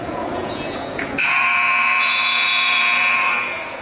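Gymnasium scoreboard buzzer sounding once, a loud steady buzz of about two seconds starting about one and a half seconds in, over crowd chatter in the hall.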